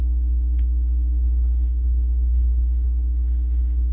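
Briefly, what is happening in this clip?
Computer keyboard typing.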